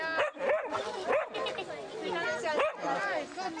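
Hungarian Vizslas whining and yipping in a run of short, high cries that slide in pitch.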